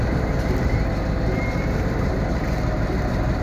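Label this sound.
diesel locomotive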